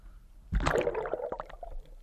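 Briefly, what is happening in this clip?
Muffled underwater noise heard through a submerged camera: water gurgling and sloshing in swells, with several sharp knocks along the way.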